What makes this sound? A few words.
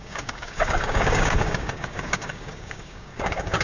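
pigeon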